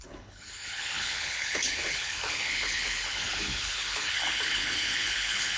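A small electric manicure machine running with a steady hiss, which sets in about half a second in, with a few faint ticks.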